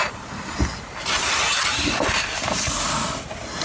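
Pages of a coloring book being turned: faint paper rustling in two swishes, with a few light taps.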